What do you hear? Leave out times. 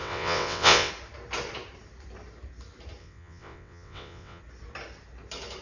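Scattered clicks, taps and light knocks of parts being handled inside an opened LCD TV during an LED backlight strip replacement.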